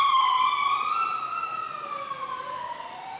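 An emergency vehicle siren wailing, its pitch sliding slowly down as it fades.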